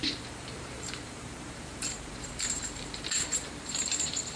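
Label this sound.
jingle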